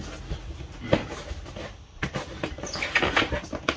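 Cardboard packaging being handled: a sharp knock about a second in, with light clicks, then a stretch of cardboard scraping and rustling.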